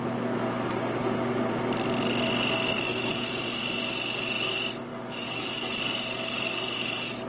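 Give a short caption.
Wood lathe running with a steady hum while a parting tool cuts into a spinning mahogany blank.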